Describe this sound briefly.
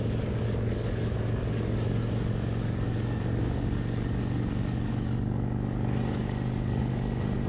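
Cruiser motorcycle engine running steadily at cruising speed.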